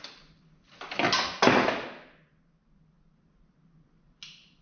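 Brief rustling and scraping handling noises, two loud ones close together about a second in and a short sharper one near the end, as the catch can and its paper instruction sheet are handled.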